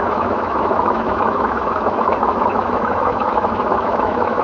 Water resonating in the pond's outlet pipe, Údolní, Praha, Czechia - Hydrophone recording of the water resonating in the outlet pipe
The same sound as above but recorded underwater with a hydrophone.
Praha, Česko